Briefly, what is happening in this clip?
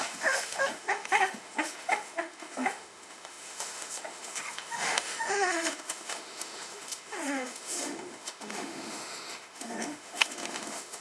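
Young puppies whimpering and yelping as they wrestle.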